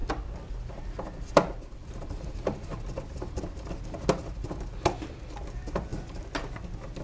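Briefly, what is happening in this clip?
Scattered light clicks and taps of a screwdriver working a screw into the sheet-metal chassis of a Posiflex Jiva POS unit.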